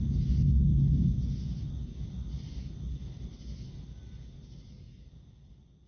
Sound effects > Natural elements and explosions
THUN-Samsung Galaxy Smartphone, MCU Thunder, Rumble, Short, Bugs Nicholas Judy TDC
A short thunder rumble with bugs.
bugs, Phone-recording, rumble, short, thunder